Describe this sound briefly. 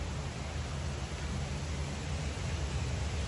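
Loud, steady rushing noise with a deep rumble underneath, recorded from a boat moving along the course of a water ride.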